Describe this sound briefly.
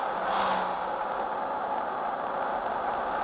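Jeep Wrangler engine and road noise heard from inside the cabin.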